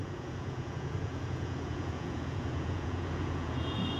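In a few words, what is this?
room hum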